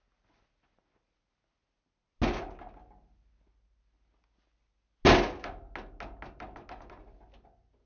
Sound effects > Other
Kicking an old radiator heater made of thin pieces of sheet metal.